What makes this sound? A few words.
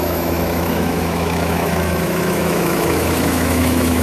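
helicopter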